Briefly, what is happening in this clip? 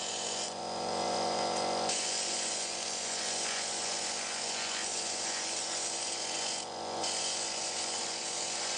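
Handheld power tool working on the steel boiler plate to take off flaky surface rust.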